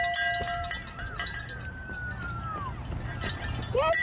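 A metal bell rung with quick strikes for about the first second, its ringing tones holding steady, followed by a faint distant shout.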